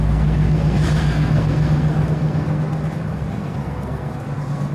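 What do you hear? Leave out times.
Ambulance engine driving away, its steady hum dropping off as it goes.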